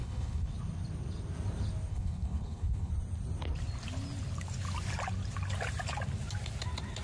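Water trickling along a rice-paddy irrigation ditch under a steady low rumble, with a scatter of short rustles and clicks in the second half.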